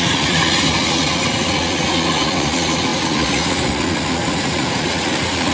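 Kubota DC-105X combine harvester running steadily at close range while cutting ripe rice, its diesel engine and threshing machinery making a continuous even noise.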